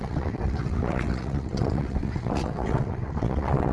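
Wind buffeting the microphone in a steady low rumble, with a few faint thuds of a horse's hooves on turf as it canters past.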